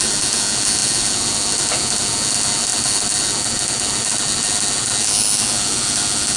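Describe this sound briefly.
Electric tattoo machine buzzing steadily as its needle works on the skin of a forearm.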